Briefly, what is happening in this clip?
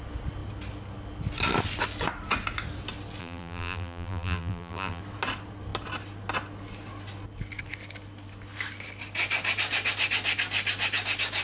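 A small hand plane scraping along the edge of a wooden bed post in a few irregular strokes.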